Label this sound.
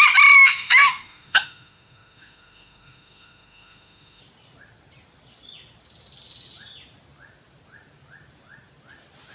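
junglefowl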